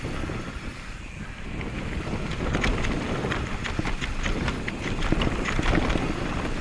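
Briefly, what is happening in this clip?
Mountain bike descending a rough dirt trail at speed: wind rushing over the action camera's microphone, with tyre noise and constant rattles and knocks from the bike over roots and rocks.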